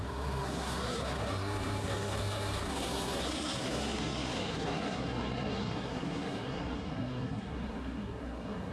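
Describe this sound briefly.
Road traffic.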